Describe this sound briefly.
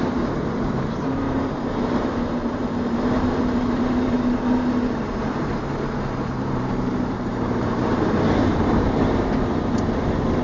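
Race car engine running.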